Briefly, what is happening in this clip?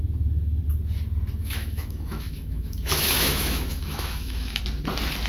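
Shower curtain being pushed aside.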